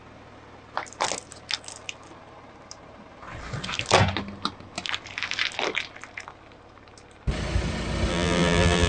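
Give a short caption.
A car tyre rolling slowly over plastic objects and crushing them.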